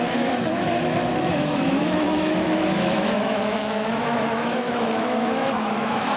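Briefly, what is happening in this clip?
Autocross race car engines running hard, their pitch repeatedly climbing and dropping as the cars accelerate, shift and lift off; at times more than one engine is heard at once.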